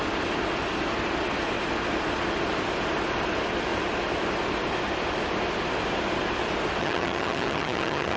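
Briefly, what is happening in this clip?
Large marine diesel engine running steadily in a boat's engine room as it warms up: a loud, even drone with a constant hum underneath.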